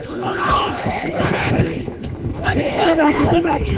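Several people shouting and calling out over one another around a small-sided football match, with a couple of sharp knocks in the first half.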